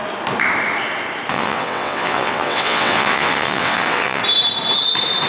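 Basketball game in an echoing gym: the ball bouncing and players' footfalls on a hardwood court, under a steady din of spectators talking and shouting. Near the end a steady high tone holds for about a second.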